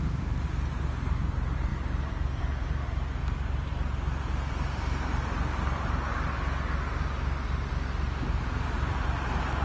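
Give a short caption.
Airbus A320-216's CFM56-5B jet engines passing overhead at a distance as a steady low rumble. Road traffic noise swells and fades with passing vehicles.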